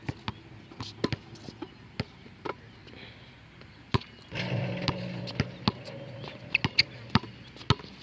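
Basketball bouncing on an outdoor asphalt court as a player dribbles, in sharp, irregular bounces. A steady low hum joins for a couple of seconds about halfway through.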